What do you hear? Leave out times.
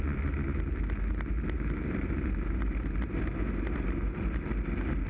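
Snowmobile engine running under throttle while riding over bare lake ice.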